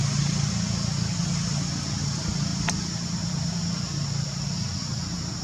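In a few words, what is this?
engine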